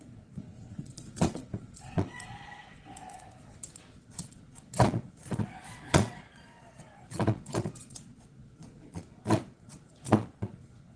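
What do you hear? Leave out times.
Hand-held vegetable peeler stripping the rind off a kalabasa squash.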